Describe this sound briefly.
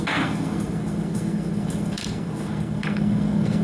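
A metal spoon and a wooden skewer clink and scrape lightly while candy coating is worked onto chocolate cups on parchment paper. The sound comes as a few short clicks and scrapes.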